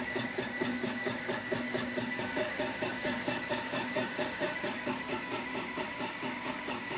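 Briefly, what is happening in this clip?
Line boring machine's boring bar turning in a steel excavator bracket's pin hole, a neutral single-point tool taking a deep cut.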